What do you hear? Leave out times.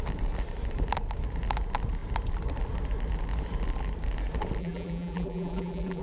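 Wind rushing over the microphone of a camera mounted on a cyclocross bike ridden fast over rough grass, with the bike rattling and giving scattered sharp knocks over bumps.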